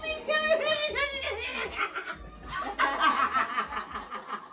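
Several voices talking over one another, with chuckling and laughter.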